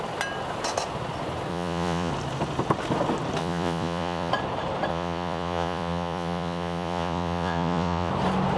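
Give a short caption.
Street traffic noise with scattered sharp metallic clinks and taps from a metal spatula and utensils on a roti griddle.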